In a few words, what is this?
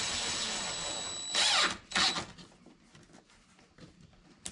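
cordless drill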